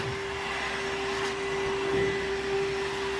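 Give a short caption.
Cordless stick vacuum cleaner running with a steady motor whine and suction hiss as its nozzle is worked over carpet and along a sofa.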